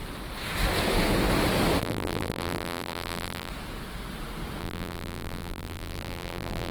Qianshuiwan Bay, Sanzhi Dist., New Taipei City - Sound of the waves
Waterfront Park, Sound of the waves, Aircraft flying through
New Taipei City, Taiwan